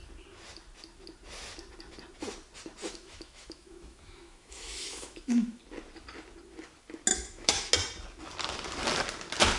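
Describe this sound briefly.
Fork and spoon clicking and scraping on a plate between mouthfuls.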